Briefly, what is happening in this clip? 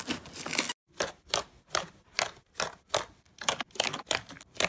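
Hands squishing and pressing thick, fluffy slime, giving a dense run of crackling and tearing sounds.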